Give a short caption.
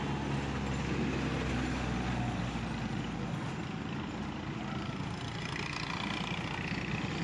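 Steady rumble of nearby road traffic, with short pitched sounds a few times through it.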